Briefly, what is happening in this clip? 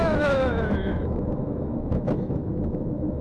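Roller coaster train running along steel track.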